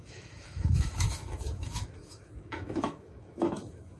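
Plastic cover of a juice extractor being set down onto its base and fitted into place: a dull knock about a second in, then several sharper plastic clicks and knocks as it is seated.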